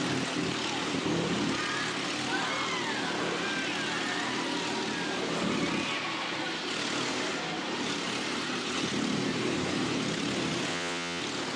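Motorcycle engine running steadily as the rider circles the vertical wooden wall of a wall-of-death drum, swelling and easing every few seconds.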